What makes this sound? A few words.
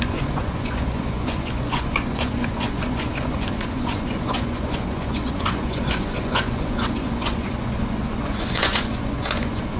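chewing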